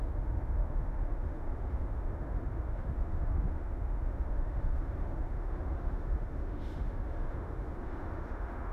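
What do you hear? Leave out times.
Jet airliners taxiing at idle thrust, heard as a steady engine hum with a low whining tone over a low rumble.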